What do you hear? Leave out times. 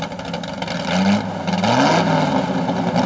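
Ford GT40 replica's V8 idling through its centre-exit exhaust.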